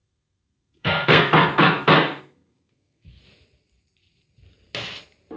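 Loud knocking on a door: five knocks in quick succession, about four a second, followed by a short fainter sound near the end.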